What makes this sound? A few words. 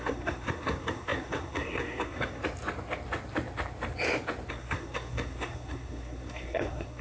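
fur scratching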